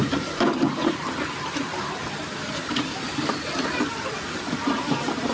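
Hollow plastic jerry-can feeder knocking against the ground as it is lowered on a line. There is a sharp knock about half a second in and another near the end, over steady background noise.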